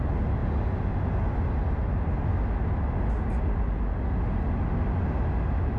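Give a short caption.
Steady rumbling roar of nearby road traffic, heaviest in the low end and unchanging throughout.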